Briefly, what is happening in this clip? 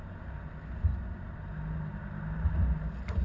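Low, uneven rumble of a slow-moving vehicle, picked up by a camera fixed to its side.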